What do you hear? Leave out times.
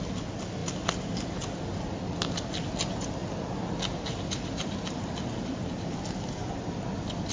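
European hedgehog chewing mealworms: faint, irregular crunching clicks, often in quick clusters, over a low steady background hiss.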